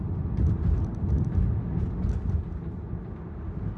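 Steady low rumble of road and tyre noise inside a moving car's cabin, fluctuating slightly as it drives along.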